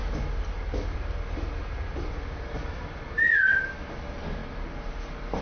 Karel du Jardinstraat, Amsterdam, Nederland - Trap portiek/ Porch stairs
(description in English below)
Een beetje spelen met geluid maakt de omgeving een stuk spannender. Zoek de plekjes op met een bijzondere akoestiek, zoals deze portiek. Om bij de woningen te komen moet je eerst de trap omhoog. De ruimte vraagt erom om even te fluiten of een oehoe geroep te maken.
Playing with sound makes the environment a lot more exciting. Find the spots with a special acoustic, like this porch. To reach the house you have to walk up the stairs. The space begs to make a whistle or an echo-sound.
Amsterdam, The Netherlands, October 2013